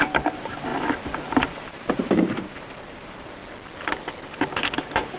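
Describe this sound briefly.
Scattered light clicks and knocks over a steady low hiss, some in quick clusters of two or three.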